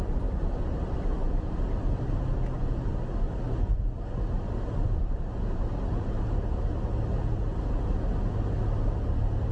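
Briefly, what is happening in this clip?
Steady cabin road noise of a car driving at highway speed on a snow-dusted road: a low, even rumble of tyres and engine with a steady low hum.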